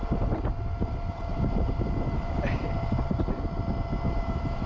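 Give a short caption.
Uberscoot 1000W electric scooter running at full throttle near its top speed: a steady, unchanging high motor whine over loud wind rush on the microphone and rumble of the tyres on the road.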